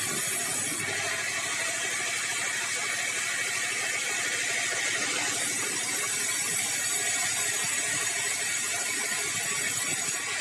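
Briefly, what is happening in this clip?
Large vertical bandsaw headrig running and sawing bengkirai hardwood timber on the log carriage.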